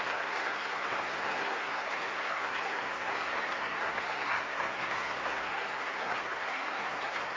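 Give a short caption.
Audience applauding.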